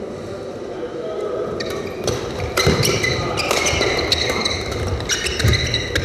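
Badminton doubles rally: rackets smacking the shuttlecock with sharp cracks, mixed with short high squeaks of players' shoes on the court, starting about one and a half seconds in and quickening. The hall echoes.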